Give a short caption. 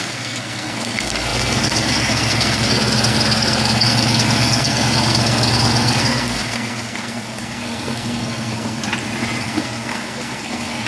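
Lifted Ford F-series pickup's engine working at low speed as the truck crawls over deep mud ruts.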